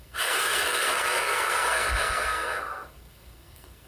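A woman blowing one long, steady stream of air through her lips with no instrument, the breath used for playing a recorder. It starts about a third of a second in and fades out gradually near three seconds.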